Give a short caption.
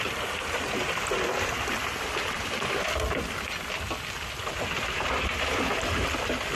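Heavy earthmoving machinery working loose rock.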